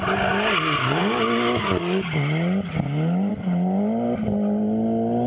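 Mitsubishi Lancer Evolution IX RS rally car's turbocharged four-cylinder engine revving up and down over and over as the car slides, with tyre noise from the skid. A sharp click just before the end.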